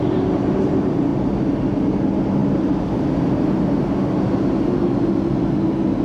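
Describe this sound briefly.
MTR M-Train electric multiple unit moving slowly along an underground station platform.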